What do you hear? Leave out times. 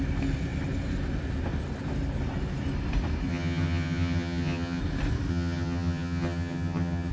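Passenger carriages rolling past with a steady rumble, wheels clacking over the rail joints.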